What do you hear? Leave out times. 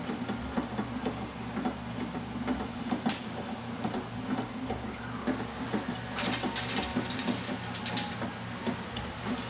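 Rolling shutter being lowered with a hand-crank rod: a continuous fast clicking and rattling from the crank mechanism and the curtain slats as the curtain unrolls down the guide rails.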